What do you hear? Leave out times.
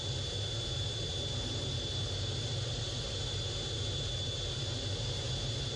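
Twin jet engines of an F/A-18 in flight, heard inside the cockpit as a steady loud rumble and rush of air with a constant high whine over it.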